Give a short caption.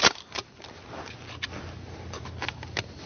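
Rustling noise from movement close to the microphone: irregular sharp clicks and crackles.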